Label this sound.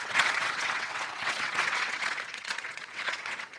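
plastic bag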